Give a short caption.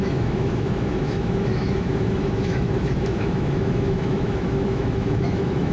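Cabin noise inside an Airbus A320 on the ground: the jet engines run at idle with a steady hum over a loud, even low rumble.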